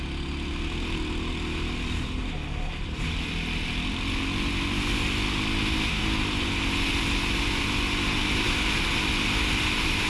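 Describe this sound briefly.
Dirt bike engine running under way.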